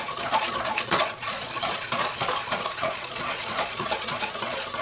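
Wire whisk stirring a dry flour mixture in a stainless steel bowl: a steady scratchy swishing, with occasional sharp clicks of the wires against the metal.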